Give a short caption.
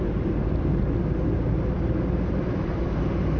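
Car driving on city streets: steady engine and road rumble.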